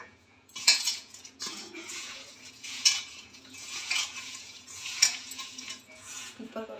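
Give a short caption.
Hands tossing and mixing raw mango pieces coated in spices and oil in a stainless steel bowl.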